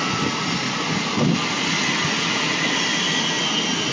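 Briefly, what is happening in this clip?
Thameslink Class 700 electric multiple unit passing through the station: a steady rush of wheels on rail with a high whine, and sharp clicks from the wheels crossing rail joints and points.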